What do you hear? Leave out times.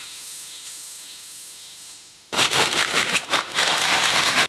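Hot oil sizzling and crackling around potato balls deep-frying.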